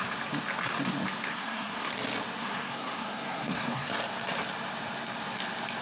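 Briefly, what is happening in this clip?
Mushroom and onion sauce sizzling steadily in a hot cast-iron skillet.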